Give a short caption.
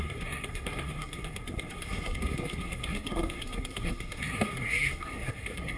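Wind buffeting the deck-mounted camera's microphone and water rushing along the hull of a sailboat beating in strong wind, with a few brief faint crew voices.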